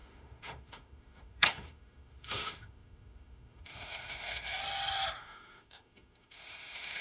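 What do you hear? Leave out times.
Sony MXD-D40 CD/MiniDisc deck's disc mechanism at work with the cover off: a few sharp mechanical clicks.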